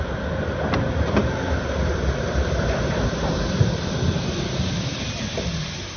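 Low-floor electric tram rolling in on street track and slowing to a stop: a steady low rumble of wheels on rail, with two sharp clicks about half a second in and a falling whine as it brakes, the sound easing off near the end.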